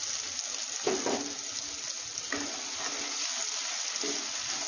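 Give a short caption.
Oil sizzling steadily in a non-stick kadai as tomatoes and whole spices fry, with a spice paste added to the hot oil.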